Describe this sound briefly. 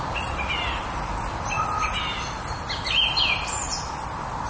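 Birds chirping in short, repeated calls that slide in pitch, over a steady outdoor hiss.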